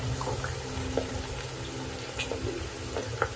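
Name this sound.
frying chicken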